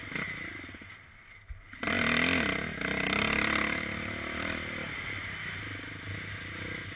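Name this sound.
dirt bike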